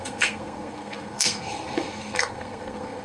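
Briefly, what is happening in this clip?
Close-up mouth sounds of a person eating a chicken wing: scattered wet smacks and lip clicks while chewing.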